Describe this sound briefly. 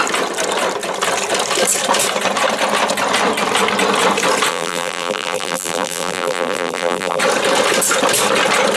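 1918 Baker Monitor 1¼ hp upright hit-and-miss engine running a Beatty water pump.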